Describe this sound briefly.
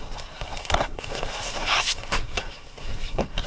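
Irregular crinkling and crackling rustle, like paper or plastic being crumpled, with many sharp crackles through it.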